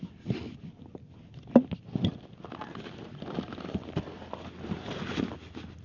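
Backpack being lifted off the snow and swung onto the back: fabric rustling and crinkling with scattered knocks, the loudest a sharp knock about two seconds in, and boots shuffling in snow.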